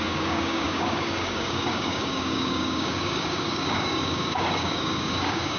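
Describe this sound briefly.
Fiat-Hitachi FH150W-3 wheeled excavator's diesel engine running under digging load, its note rising and falling as the arm works, over a thin steady high whine.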